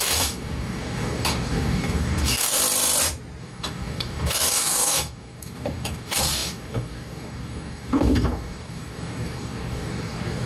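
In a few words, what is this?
cordless drill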